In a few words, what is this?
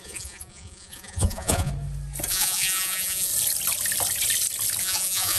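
water tap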